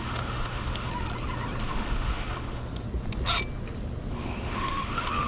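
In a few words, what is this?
fishing reel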